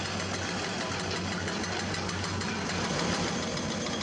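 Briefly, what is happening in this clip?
Diesel engines of crawler excavators running steadily as they work.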